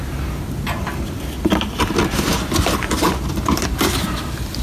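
Scattered light clicks and taps from a plastic oil jug being handled while a last bit of engine oil is topped up through a funnel, the sharpest tap a little after halfway.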